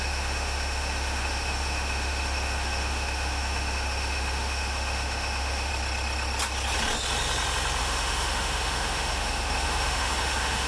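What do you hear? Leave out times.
Boat's inboard marine diesel engines idling steadily in the engine bay.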